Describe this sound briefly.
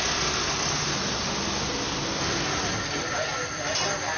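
Steady street traffic noise from passing motor scooters, with indistinct voices in the background.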